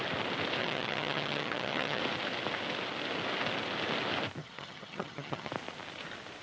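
Heavy, steady rain from a storm. About four and a half seconds in it drops abruptly to a quieter rain sound with a few sharp knocks.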